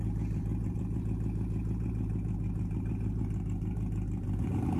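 Lifted Chevy Silverado Z71 pickup's engine running steadily at low revs as the truck crawls slowly over rough, muddy ground, the note rising a little near the end.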